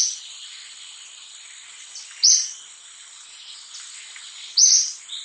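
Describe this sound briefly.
Outdoor ambience.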